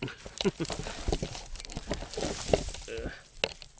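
A person laughing over the crackling and snapping of dry, dead twigs and branches being handled and broken by hand.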